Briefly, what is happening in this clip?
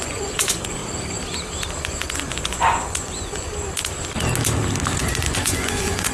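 Small wood fire crackling, with sharp pops scattered irregularly throughout, while a whole fish grills on a wire rack over the flames. A low hum comes and goes underneath.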